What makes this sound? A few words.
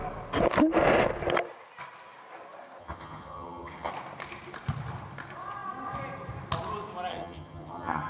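voices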